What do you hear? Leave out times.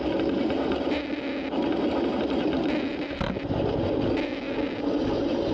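Large-scale model train of an Aster Union Pacific Challenger and boxcars rolling along the track, heard from a camera riding on the train.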